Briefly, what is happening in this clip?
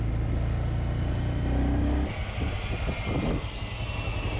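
Small motorcycle engine running while riding through city streets, with wind on the microphone.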